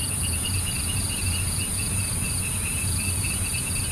茅埔坑, Taomi Ln., Puli Township - Insects called
Frogs chirping, Small road at night, Insects called
Nantou County, Puli Township, 桃米巷11-3號, 10 August 2015, ~20:00